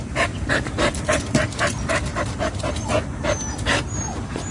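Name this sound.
dog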